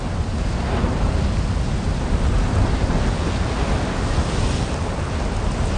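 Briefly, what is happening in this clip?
Wind buffeting a microphone: a steady low rumble that surges a few times.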